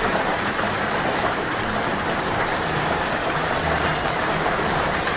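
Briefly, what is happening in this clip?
Steady rain falling, with a hummingbird's high, thin chirps in short runs.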